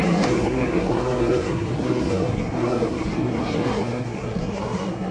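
A motorboat's engine running at speed: a steady drone that slowly fades away.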